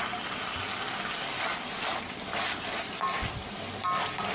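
Diced chicken sizzling in a frying pan while a wooden spoon stirs and scrapes through it, with a few light knocks of the spoon in the second half.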